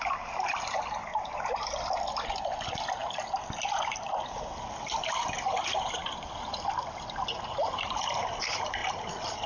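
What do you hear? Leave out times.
Swimming pool water lapping and trickling, with many small drips and splashes.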